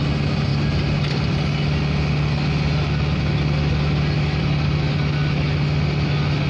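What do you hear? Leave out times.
Steady low drone of a vehicle's engine and road noise, heard from inside the cabin while driving.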